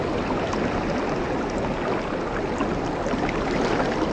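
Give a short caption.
Sea waves washing onto a shore: a continuous rush of water that swells and eases a few times.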